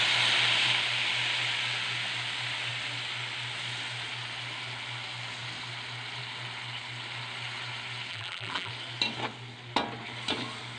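Soy sauce sizzling in a hot wok of browned pork, loudest right after it goes in and slowly dying down. Near the end a metal spatula scrapes and clicks against the wok as the pork is stirred.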